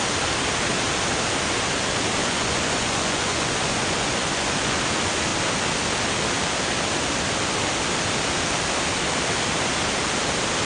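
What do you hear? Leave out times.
Steady rushing hiss of the airstream blowing over a camera mounted on the wing of a jet in flight.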